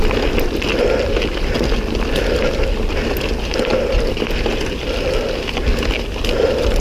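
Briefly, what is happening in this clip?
Mountain bike rolling over a loose gravel dirt track: tyres crunching on stones, with many small clicks and rattles from the bike, over a steady low rumble.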